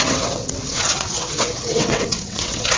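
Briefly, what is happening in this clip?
Hands crushing and crumbling reformed gym chalk blocks: faint soft crunching and crackling of the chalk breaking apart.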